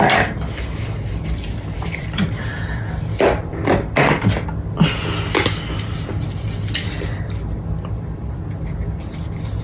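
Makeup products and cases being handled and set down: a handful of sharp clicks and knocks between about three and five and a half seconds in, the loudest two close together, with some rustling.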